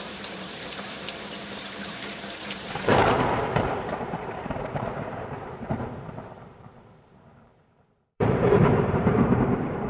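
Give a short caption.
Steady rain hiss.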